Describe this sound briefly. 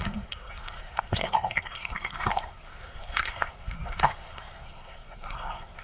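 River water splashing and sloshing close to the surface as a homemade wooden raft is pushed through the shallows by a wading man, with sudden splashes and knocks. Voices call out now and then.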